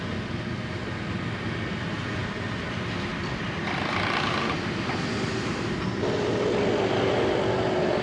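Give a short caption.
Backup alarm on construction machinery at work on the piers.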